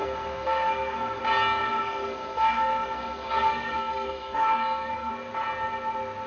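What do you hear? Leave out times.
Church bells ringing a peal.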